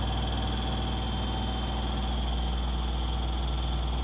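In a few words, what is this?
washing machine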